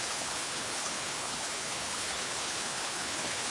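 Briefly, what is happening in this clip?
Steady rush of a mountain waterfall and the water running over the boulders of the stream below it.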